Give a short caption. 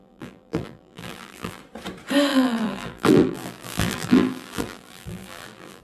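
Tissue paper and plastic wrapping rustling and crinkling as sneakers are packed into a cardboard shoebox. Irregular knocks and thunks come from the box being handled and its lid pressed shut.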